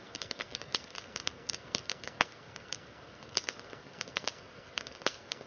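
Wood campfire crackling and popping: sharp, irregular snaps several times a second, a few of them louder pops.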